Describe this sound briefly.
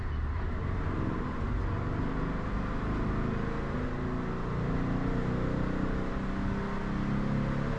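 Air-cooled flat-four engine of a VW Bus, fed by freshly synchronized dual Weber 48 IDA carburetors, pulling the bus down the road, heard from inside the cabin with road noise.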